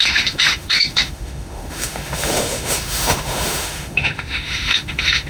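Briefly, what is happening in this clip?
Brass hose connector being screwed onto the threaded top of an Alb metal water-filter housing. Faint, quick metallic clicks and thread scraping come in several spells.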